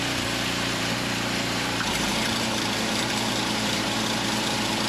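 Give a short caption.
Craftsman 522 two-stage snowblower with its 5 hp Tecumseh Snow King single-cylinder engine running steadily with the belt cover off, on test for a noise that comes when the auger is released. The tone of the running gear shifts several times as the auger is engaged and released.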